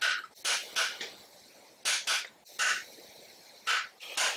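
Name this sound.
ratchet wrench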